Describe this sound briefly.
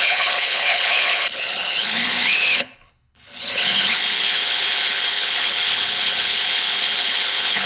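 Electric right-angle sander with a sanding disc spinning up and grinding steadily against an aluminium wheel rim, cleaning up the area around a crack.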